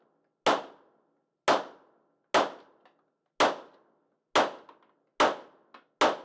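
Pistol fired in slow, steady succession: seven sharp shots about a second apart, each with a short echoing tail, and a fainter sharp crack just before the last shot.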